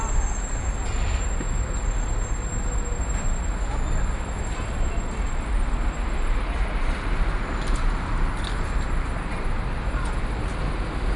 South Zhongshan Road, Shanghai - walking on the Road
Walking beside the road, The sound of the crowd on the street, Traffic Sound, Unloading sound, Binaural recording, Zoom H6+ Soundman OKM II
Shanghai, China, 3 December 2013, ~18:00